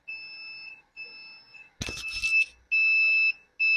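Motorcycle turn-signal beeper sounding a high beep about once a second while the indicators flash with the ignition switched on. A short loud rustle or knock about two seconds in.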